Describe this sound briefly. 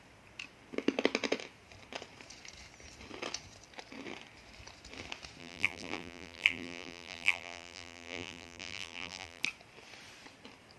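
Dry clay lumps and slate pencil pieces being bitten and chewed: irregular sharp crunches, with a few denser runs of crunching.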